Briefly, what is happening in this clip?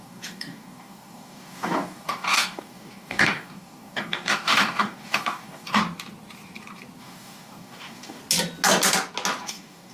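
Irregular clicks, clacks and knocks of a plastic butterfly valve lockout being handled and fitted over a valve handle.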